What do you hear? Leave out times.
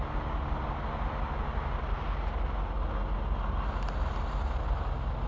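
A vehicle's steady low rumble.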